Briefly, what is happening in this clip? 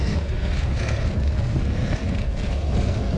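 Wind buffeting the microphone of a mountain bike's onboard camera while riding, mixed with riding noise: a loud, steady low rumble with a hiss on top.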